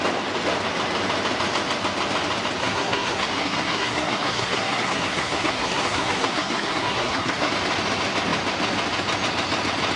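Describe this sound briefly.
Steady, dense din of heavy machinery at work: a Cat 330D L tracked excavator's diesel engine and hydraulics running as it digs among broken concrete, with no single knock or impact standing out.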